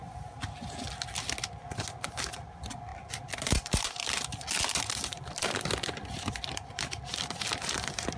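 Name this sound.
plastic wrapper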